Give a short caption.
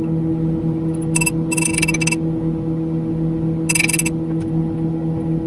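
Metal tool holder and quick-change tool post on a lathe being handled and adjusted, giving several short clusters of sharp metallic clicks and clinks, over a steady low electrical hum.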